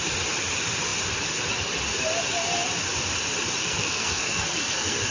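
Water rushing steadily down the steps of a tiled cascade fountain and splashing into the pool below, a continuous even rush.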